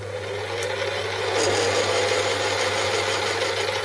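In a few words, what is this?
metal lathe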